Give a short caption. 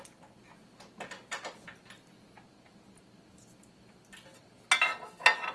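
Metal parts of a Cobra Class 26 leather sewing machine clinking and clanking as they are handled and fitted together.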